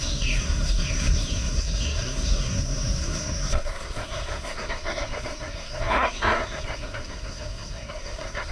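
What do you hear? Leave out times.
A dog panting, with a steady high drone and a scattering of clicks and short falling chirps behind it.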